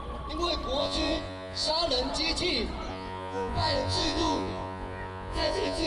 Jinan Road, Legislature - speech
Protest party, A young soldier deaths, Zoom H4n+ Soundman OKM II
中正區 (Zhongzheng), 台北市 (Taipei City), 中華民國, 20 July 2013, 18:25